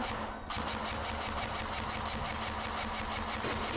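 Rapid, even mechanical clicking from airsoft gear, about ten clicks a second, with a short break near the start.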